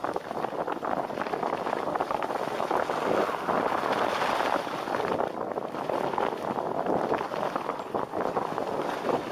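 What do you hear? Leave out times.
Skis carving and scraping over packed snow at speed: a rushing hiss that swells and fades with each turn, mixed with wind on the microphone.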